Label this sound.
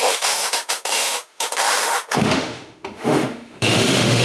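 power drill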